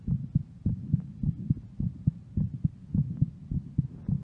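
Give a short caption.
A woman's heartbeat recorded close against the chest, beating steadily and regularly as low, thudding pulses while her heart recovers after a workout.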